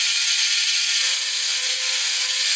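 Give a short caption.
Milling machine with an end mill cutting the teeth (gashes) across a threaded metal gear hob blank. It makes a steady cutting whine over a hiss.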